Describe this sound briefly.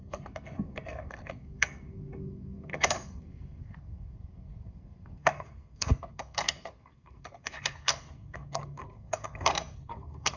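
Socket ratchet clicking in short rapid runs, with taps of the metal socket and tools, as bolts at a small-block Chevy's thermostat housing are turned.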